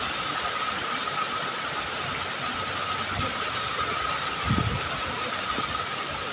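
Steady hiss of rain falling on wet ground and grass, with a thin steady high tone running under it. A soft low thump comes about five seconds in.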